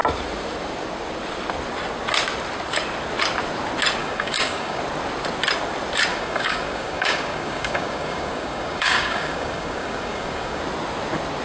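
Dry wooden sticks knocking and clicking against each other as they are handled and laid in place, about a dozen sharp, irregular knocks; the loudest come just after the start and about eight and a half seconds in.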